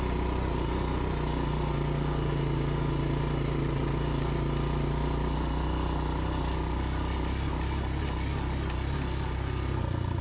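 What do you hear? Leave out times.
ATV engine running under way.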